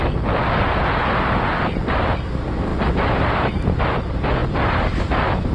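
Wind buffeting the microphone of a camera on a moving motorcycle, a loud rushing noise over a deep rumble of riding noise. The rushing keeps dropping out for an instant and coming back, several times a second.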